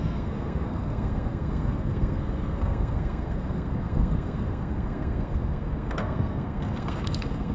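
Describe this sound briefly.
Steady wind buffeting the microphone.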